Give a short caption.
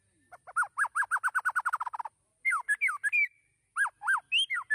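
White-rumped shama singing in bursts of rapid, varied phrases with short silent pauses between them. The last phrase is a long, fast string of notes that slowly falls in pitch.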